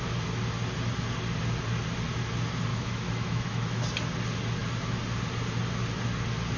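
Steady low hum of an electric fan running, unchanging throughout, with a faint click about halfway through.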